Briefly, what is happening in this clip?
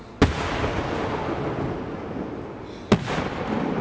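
Aerial fireworks shells bursting overhead.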